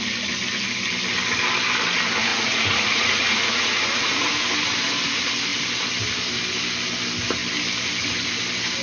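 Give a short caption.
Fish frying in hot oil in a wok.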